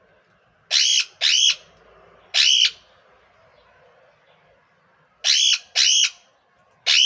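Caged parakeets giving loud, harsh squawks: six short calls, each under half a second and arching up then down in pitch, in two groups of three about four seconds apart.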